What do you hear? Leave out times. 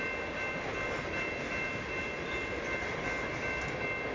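Freight train of open-top coal hopper cars rolling past: a steady rumble of steel wheels on rail with faint scattered clicks. Over it runs a steady high ringing tone made of several pitches.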